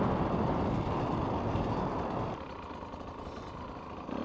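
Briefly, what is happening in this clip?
KTM 150 XC-W's two-stroke single-cylinder engine being ridden hard, revving up and down with the throttle.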